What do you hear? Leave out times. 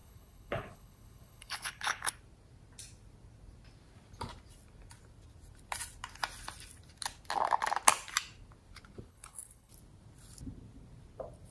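Small plastic toy containers and a glitter jar handled and opened close to the microphone: irregular clicks, taps and rustles.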